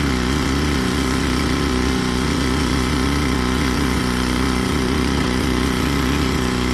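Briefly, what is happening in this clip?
Gas engine of a 3000 PSI pressure washer running at a steady, unchanging speed.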